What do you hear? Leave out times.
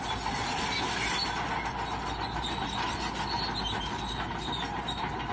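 Crawler bulldozer at work, its engine running under a steady clatter of steel tracks and many small clanks.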